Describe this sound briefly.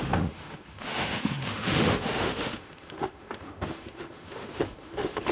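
Plastic bin bag of scrap electrical parts being rummaged by gloved hands: the bag rustling and crinkling, with irregular knocks of hard plastic and metal items.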